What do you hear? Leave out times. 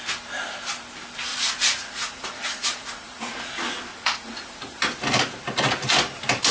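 Scattered clicks, knocks and clatter of metal hand tools being picked up and put down on a workbench, with a few louder knocks, over a faint steady hum.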